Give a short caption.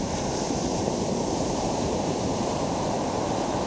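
Ocean surf breaking and washing up a sand beach, a steady rushing that does not let up.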